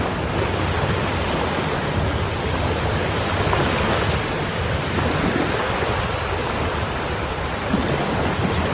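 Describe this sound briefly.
Small surf washing onto a shallow sandy beach.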